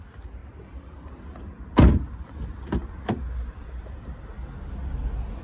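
Car door shut with one loud thud about two seconds in, then two lighter clicks about a second later as it is worked again. The door check strap, its loose bolt just tightened, no longer makes its cracking noise.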